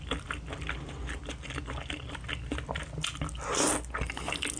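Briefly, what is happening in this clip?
Close-miked eating of thick wheat noodles in black bean sauce: constant wet chewing and lip-smacking, with several short, loud slurps of noodles.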